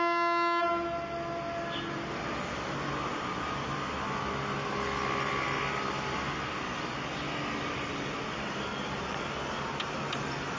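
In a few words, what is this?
ship horn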